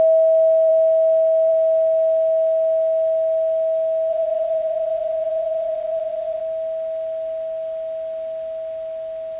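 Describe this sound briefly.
Chakra chimes (tuned metal tubes): one chime's pure tone slowly dies away.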